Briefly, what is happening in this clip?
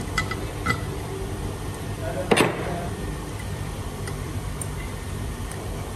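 A steady low hum of workshop machinery runs throughout.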